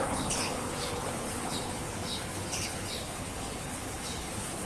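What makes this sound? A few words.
sparrow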